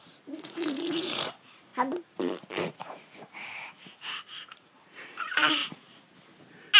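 An infant's short babbling sounds and breathy effort noises in irregular bursts as he strains against a pillow, with a couple of sharper cries about six and a half seconds in.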